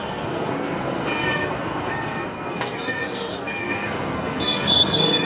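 Dense street traffic of motorbikes and trucks passing close by, a steady engine and tyre noise. Several short horn beeps are heard from about one and a half seconds in.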